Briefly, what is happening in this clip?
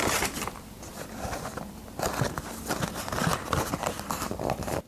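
Paper fast-food bags and cardboard food boxes crinkling and rustling as takeaway food is unpacked, in loud bursts with short pauses.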